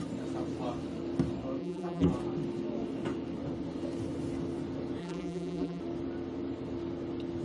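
Outdoor sports-field ambience during a soccer match: a steady low hum with faint voices in the distance, broken by two sharp knocks about a second and a half and two seconds in, the second the louder.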